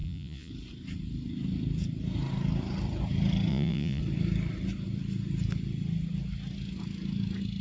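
Low rumble of a passing motor vehicle, swelling about one and a half seconds in and easing off near the end, with a few faint ticks over it.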